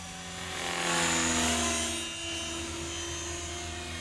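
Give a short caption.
Compass Atom 500 electric RC helicopter flying.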